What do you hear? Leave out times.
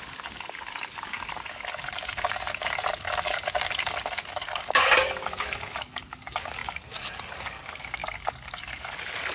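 A whole chicken in a wire frying basket deep-frying in hot oil.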